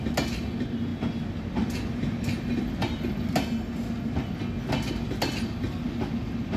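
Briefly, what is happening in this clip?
Maitree Express passenger coaches rolling slowly past, their wheels clicking over the rail joints over a steady rumble.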